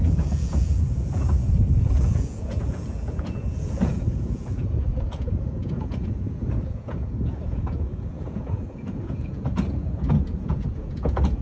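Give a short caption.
Narrow-gauge steam train rolling slowly past, its coach wheels rumbling and clicking over the rail joints, with regular puffs of steam hiss from the locomotive.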